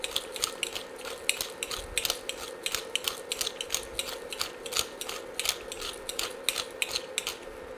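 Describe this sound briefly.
Pepper mill being twisted to grind black pepper at a medium-coarse setting.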